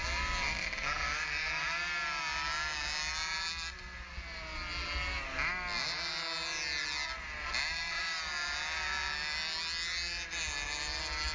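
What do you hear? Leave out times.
115cc racing motorcycle engine at full race pace, its pitch rising and falling again and again as the rider accelerates, shifts and brakes for corners.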